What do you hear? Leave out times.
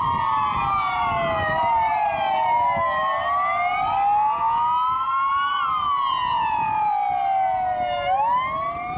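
Sirens of several Belgian police cars responding together, their wails rising and falling out of step with one another.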